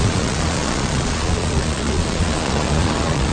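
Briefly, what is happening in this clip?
Heavy rain and strong wind in a storm, the gusts buffeting the microphone.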